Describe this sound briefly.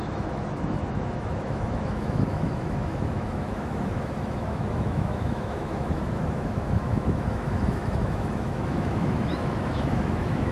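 Steady outdoor background noise, mostly a low rumble that flutters irregularly, as from wind and distant traffic picked up by a handheld camera's microphone.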